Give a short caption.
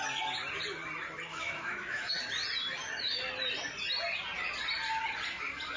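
Several caged white-rumped shamas singing at once in a contest: a dense, unbroken tangle of overlapping sliding whistled phrases.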